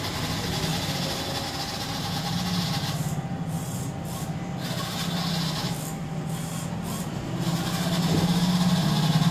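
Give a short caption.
Small DC gear motors of a two-wheeled Arduino robot car whirring as it drives itself across a wooden floor.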